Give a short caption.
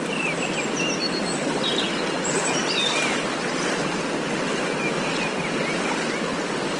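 Steady rush of a fast-flowing river.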